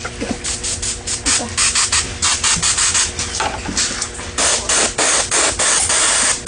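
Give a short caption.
Airbrush spraying orange paint for a coat on a clear RC car body. It starts with many short, quick bursts of hiss.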